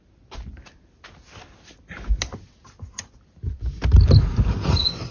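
Close handling noise from a phone camera being carried: scattered clicks and rustling, then a cluster of dull thumps and rubbing about four seconds in.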